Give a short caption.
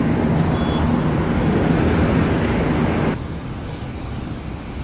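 Airbus A220-300 airliner landing and rolling out, its Pratt & Whitney PW1500G geared turbofans giving a steady low engine hum under a broad rush of jet noise.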